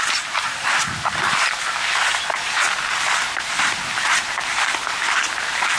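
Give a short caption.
Footsteps of a person walking on wet dirt ground.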